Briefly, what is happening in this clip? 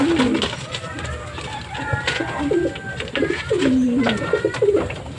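Racing pigeons cooing repeatedly in a bamboo loft, a string of low, rolling coos one after another.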